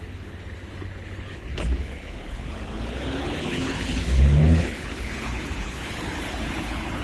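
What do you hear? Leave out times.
Road traffic: a steady low rumble of passing vehicles.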